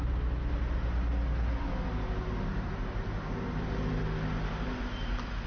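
An engine running steadily with a low hum, its pitch shifting slightly a few times.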